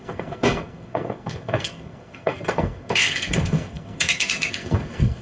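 A sharp knock, then scattered small clicks and two quick runs of rapid ratcheting clicks, typical of a snap-off utility knife's blade being slid out notch by notch.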